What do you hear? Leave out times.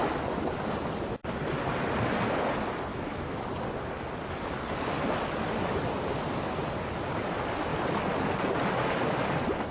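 Ocean surf.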